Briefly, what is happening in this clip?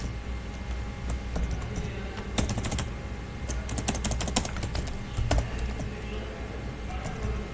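Computer keyboard being typed on: irregular runs of key clicks with short pauses between them.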